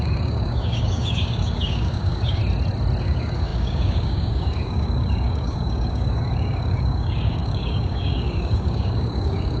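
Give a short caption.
Outdoor ambience: a steady low rumble with many short, high chirps scattered irregularly throughout, over a thin steady high tone.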